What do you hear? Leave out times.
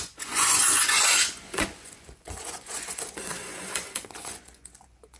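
Plastic packaging being handled, rustling and tearing.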